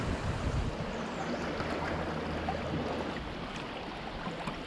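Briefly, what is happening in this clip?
Kayak paddle strokes dipping and splashing.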